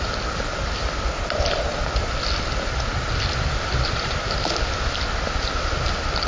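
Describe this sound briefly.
Open-air lake ambience: a steady low wind rumble on the microphone.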